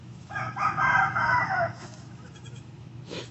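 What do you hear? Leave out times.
Nigerian Dwarf goat bleating as a doe gives birth to a kid.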